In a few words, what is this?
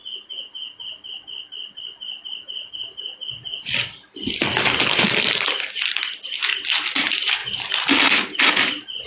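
candy wrapper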